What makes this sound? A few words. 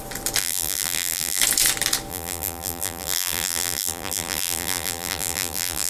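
booster pack wrapper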